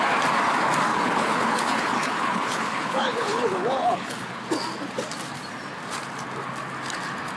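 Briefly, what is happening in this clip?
Footsteps on a wet, slushy road with faint voices in the background.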